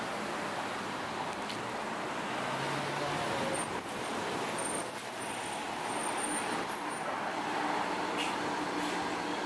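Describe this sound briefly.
Busy street traffic with trolleybuses and cars passing.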